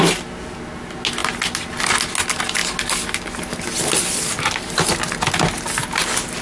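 Paper booklets, cardboard packaging and plastic-wrapped plates being gathered and shuffled by hand: crinkling and rustling with scattered light taps and clicks, and a louder rustle just after the start.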